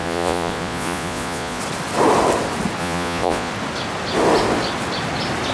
Auf einem Pferdehof an einem milden Frühlingsnachmittag. Der Klang eines alten Gattertors, das sich im Wind bewegt, ein Pferd kaut Hafer, ein anderes Tier galoppiert vorbei, das Schnauben der Nüstern.
At a horse yard.
Projekt - Stadtklang//: Hörorte - topographic field recordings and social ambiences
Essen, Germany, 26 April 2014